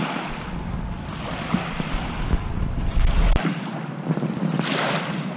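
Small lake waves washing onto the shore, with wind buffeting the microphone in a low rumble that cuts off suddenly about three and a half seconds in.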